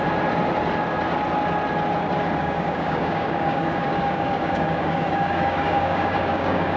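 Jet airliner engines running steadily: an even rumble with a steady high whine over it.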